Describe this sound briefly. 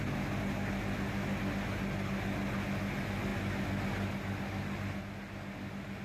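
Large caged circulation fans in a poultry shed running.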